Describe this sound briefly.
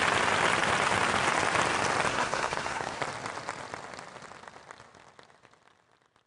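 A large audience applauding, a dense, even clatter of many hands.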